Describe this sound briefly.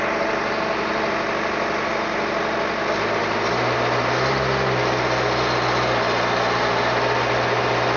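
Diesel engine of a JCB 4DX backhoe loader running steadily as it is driven.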